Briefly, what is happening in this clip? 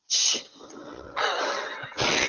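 A person out of breath, breathing hard.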